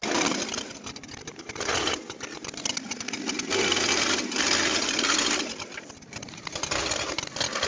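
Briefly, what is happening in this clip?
A small petrol engine.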